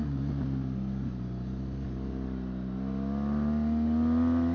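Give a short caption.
2017 BMW R1200 GS Rallye's boxer-twin engine through its stock exhaust, heard from the rider's seat. The revs rise and fall repeatedly.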